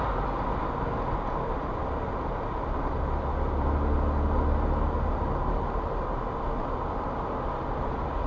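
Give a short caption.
Steady engine and tyre rumble of a car driving on a road, heard from inside the car.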